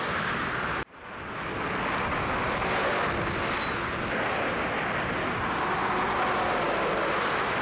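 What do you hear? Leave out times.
Heavy motorway traffic: Scania trucks and cars passing close, with steady tyre roar and diesel engine drone.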